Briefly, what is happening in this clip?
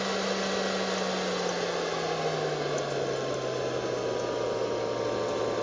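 Aillio Bullet R1 V2 coffee roaster's motors and fan running as freshly roasted beans cool in its perforated, stirred cooling tray.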